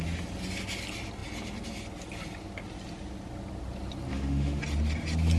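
Low motor-vehicle engine rumble heard from inside a car cabin, steady at first and growing louder over the last two seconds.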